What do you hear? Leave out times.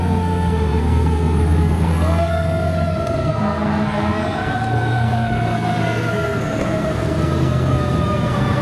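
Fire ladder truck's siren over its running diesel engine.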